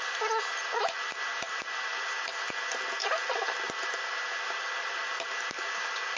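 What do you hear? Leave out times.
Clicks and taps of a smoke detector's plastic housing and circuit board being handled and taken apart, with a few short squeaky chirps.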